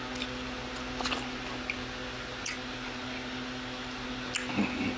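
Close-up wet mouth sounds of a man chewing lemon pepper fried chicken and licking his fingers, with several sharp lip smacks about a second in, near the middle and near the end, over a steady low hum.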